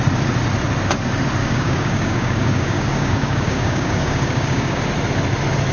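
Fire engine's engine running steadily, a constant low drone, with one short click about a second in.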